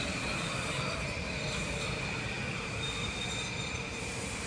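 Metro-North M8 electric multiple-unit train rolling past on the rails, its wheels giving a steady high-pitched squeal over the rumble of the cars; the squeal fades out near the end.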